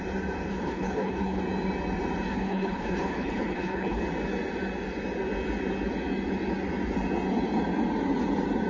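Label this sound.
freight train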